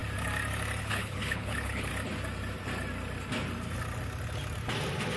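Swaraj 735 FE tractor's three-cylinder diesel engine running steadily as the tractor drives across a tilled field. The engine note shifts about five seconds in.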